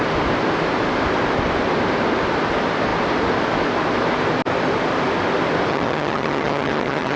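Steady hiss of background noise with no distinct events, cutting out for an instant about four seconds in.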